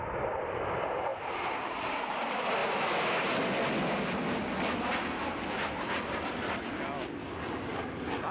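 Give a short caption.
USAF Thunderbirds F-16 Fighting Falcon jets flying over in formation.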